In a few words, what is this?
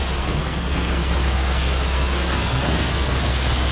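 concrete truck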